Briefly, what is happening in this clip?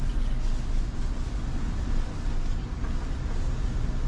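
Steady low rumble of the ferry's engines and hull, heard inside the ship.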